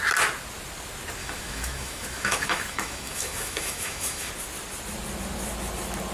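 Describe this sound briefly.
Bone folder pressing and rubbing along the folded paper edges of a chipboard cover on a cutting mat, with a few sharp clicks of the tool against the board.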